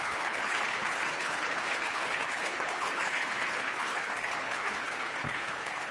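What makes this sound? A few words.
applause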